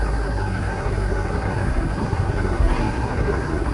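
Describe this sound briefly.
Motorised display turntable running with a steady low hum.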